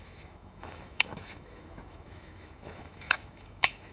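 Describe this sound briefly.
A fixed-blade knife being handled and passed between the hands, giving a handful of sharp clicks at irregular intervals.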